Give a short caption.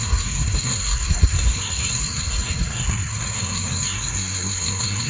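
Insects trilling steadily at a high pitch, with scattered faint bird chirps and a low rumble underneath.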